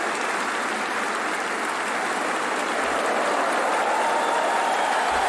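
Audience applauding steadily, growing a little louder, then cutting off suddenly near the end.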